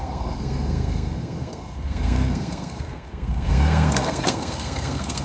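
Off-road 4x4 truck's engine running at low revs, swelling a few times as the throttle is worked over a rough trail, with a few light knocks and rattles about two-thirds of the way through.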